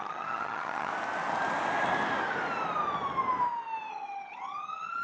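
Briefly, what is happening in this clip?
Emergency vehicle siren wailing, falling and rising in long sweeps.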